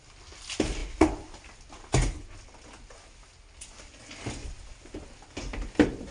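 Footsteps walking on a hard floor: about half a dozen uneven thuds with some scuffing between them, the heaviest about a second and one and a half seconds in.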